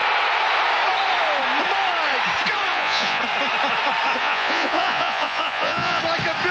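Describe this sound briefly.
Stadium crowd cheering loudly: a dense roar of many voices, with shouts and whoops rising and falling over it, as a home crowd celebrates a game-winning field goal.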